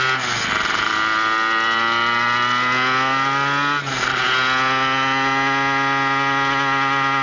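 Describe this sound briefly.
Kreidler Van Veen 50cc racing motorcycle's small two-stroke engine, heard from onboard. It revs up and down as the bike pulls away.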